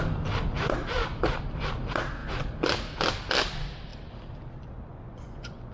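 Metal hinge hardware on a wooden rudder pedal being worked by hand: a quick, irregular run of sharp metallic clicks and short scrapes, the last three louder, then two faint clicks near the end.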